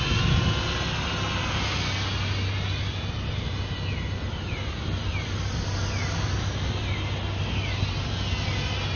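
H8C toy quadcopter in flight, its small geared motors and propellers, the gears running on ball bearings, giving a whine that rises and falls in pitch as the throttle changes, with short downward sweeps from about two seconds in. A steady low rumble runs underneath.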